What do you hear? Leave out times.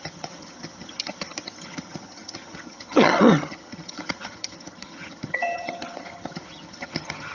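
Andalusian horse's hooves beating on arena sand in a steady trotting rhythm.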